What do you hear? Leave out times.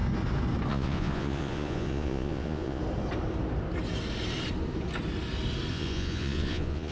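LIFT HERO CPD30 80V lithium-ion electric forklift driving and working its forks: a steady low rumble.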